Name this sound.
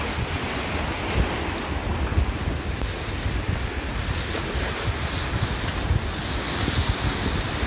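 wind and surf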